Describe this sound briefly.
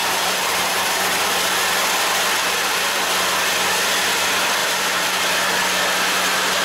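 Kubota ARN460 combine harvester's diesel engine and threshing machinery running steadily under load as it cuts rice, with a steady low hum.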